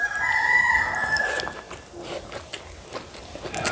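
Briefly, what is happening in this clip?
Close-up eating sounds: wet chewing and many small clicks and smacks as fingers mix rice on a steel plate and carry it to the mouth.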